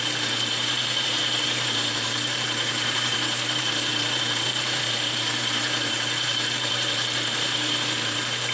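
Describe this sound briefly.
Metal lathe starting up and running steadily, spinning a cut-down section of a 5.3 L LS engine block in its chuck, with a constant motor hum and a high whine.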